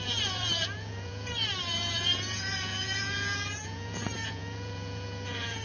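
Homemade mini grinder, a small RS-365 DC motor in a PVC pipe body driving an abrasive disc, whining as it grinds the edge of a steel saw blade, with a gritty hiss of metal being ground. The whine sags in pitch and recovers several times as the blade is pressed onto the disc and eased off.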